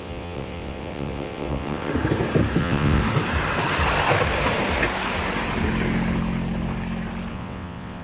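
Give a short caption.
An off-road 4x4 driving through a forest puddle, its engine running as water splashes and churns.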